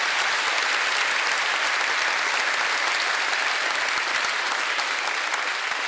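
Audience applauding, a loud dense clapping that dies away near the end.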